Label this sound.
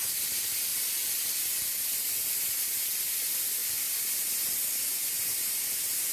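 hiss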